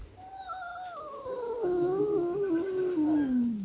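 Domestic tomcat's single long, wavering yowl, starting higher and sliding down in pitch until it cuts off near the end. It is a threat call in a quarrel between two male cats.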